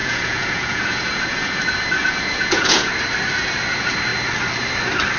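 Small drive motors of iRobot Roomba robots whirring steadily as the robots creep across the floor, with a thin high steady whine. A brief scuffing noise comes about two and a half seconds in.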